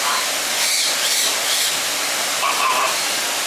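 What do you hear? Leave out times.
Birds give a few short calls over a steady hiss.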